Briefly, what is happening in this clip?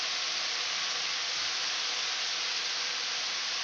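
Mixed vegetables frying in oil in a wok over a high gas flame: a steady, even sizzle.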